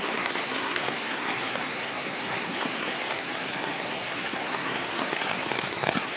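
Heavy rain falling steadily, a dense, even hiss of drops striking surfaces.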